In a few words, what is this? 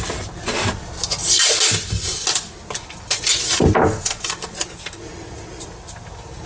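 masking tape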